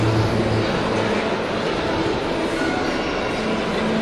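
Steady murmur of a crowd in a large indoor hall: a dense blend of distant voices and background hum, with a faint low tone in about the first second.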